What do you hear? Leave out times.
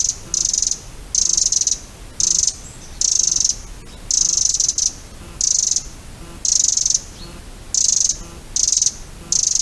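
An insect of the cricket and grasshopper kind stridulating.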